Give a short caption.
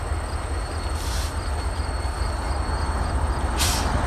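A train rolling past with a steady low rumble, growing louder, broken by three sharp clicks.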